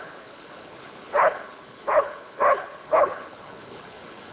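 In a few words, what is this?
dog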